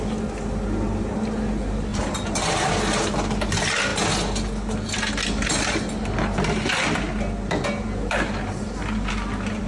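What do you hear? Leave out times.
Countertop blender running steadily, blending a drink.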